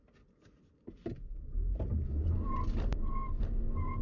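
Toyota RAV4 plug-in hybrid accelerating hard from a standstill, heard inside the cabin: quiet at first, then about a second in a sudden rise to a loud, steady low rumble of drivetrain and road noise as it pulls away. Three short beeps sound near the end.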